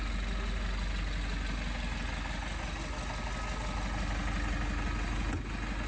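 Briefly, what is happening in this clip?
Diesel engine of a DAF LF box truck idling steadily, a constant low hum.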